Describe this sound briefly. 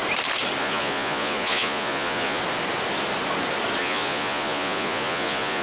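Camera shutters clicking at irregular intervals, sometimes in quick pairs, over a steady outdoor hiss.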